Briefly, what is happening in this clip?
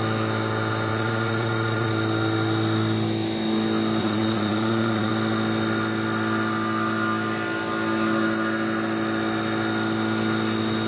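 CNC milling machine cutting an aluminium block under flood coolant.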